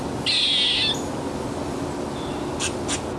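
A single harsh, raspy bird call lasting about half a second, about half a second in, with a few faint short ticks before and after it.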